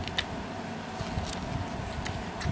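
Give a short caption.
Pages of a paper instruction booklet being flipped and handled: a scattering of short, crisp paper rustles and flicks over a steady background hum.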